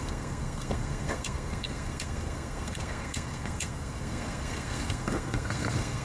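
Several sharp, light clicks and taps from a steel ruler and snap-off utility knife blade on a cutting mat while trimming a vinyl sheet, then brief soft scraping near the end.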